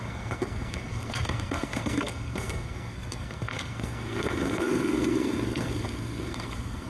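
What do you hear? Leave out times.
Skateboard and kick-scooter wheels rolling on concrete, with a handful of sharp clacks of boards and scooters hitting the ground.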